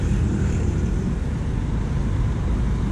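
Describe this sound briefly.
Steady city road traffic: motorcycles and buses running past.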